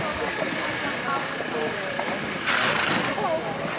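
Distant, indistinct voices in the background, with a short breathy rush of noise about three seconds in.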